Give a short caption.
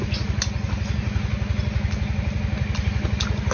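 A steady low machine-like rumble runs throughout, with scattered sharp clicks and smacks from pork bones being pulled apart and chewed.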